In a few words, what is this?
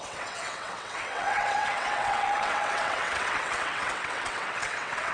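applause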